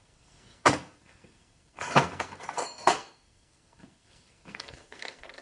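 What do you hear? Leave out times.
Power drill mounted on a metal lathe's tool post drilling steel.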